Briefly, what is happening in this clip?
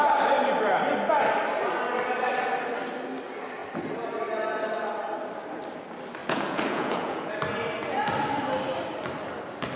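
Spectators shouting and cheering in a gym, with a basketball bouncing on the hardwood floor.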